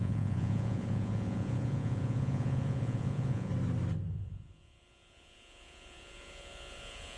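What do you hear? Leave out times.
A 1,700-horsepower burnout car's engine running loud, heard from inside the cabin.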